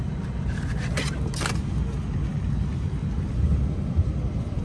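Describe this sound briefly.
Steady low cabin rumble of an Airbus A321 parked at the gate.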